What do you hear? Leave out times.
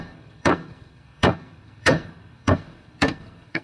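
Cleaver's flat striking garlic cloves on a wooden chopping block to crush them.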